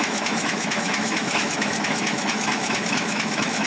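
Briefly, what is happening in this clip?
A circa-1920 Fairbanks Morse 6 hp single-cylinder stationary engine running at a steady governed speed of about 375 to 400 RPM, an even rapid beat of firing strokes, not hit-and-miss.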